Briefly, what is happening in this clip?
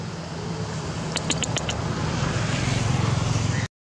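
Low, steady hum of a motor vehicle engine, growing louder as it goes.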